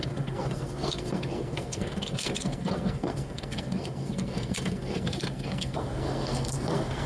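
Scattered light metallic clicks and clinks as thin steel dresser frame pieces and screws are handled and fitted together by hand, over a steady low hum.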